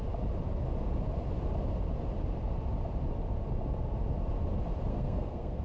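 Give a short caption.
Steady, muffled rush of wind buffeting a GoPro microphone on a hang glider in flight.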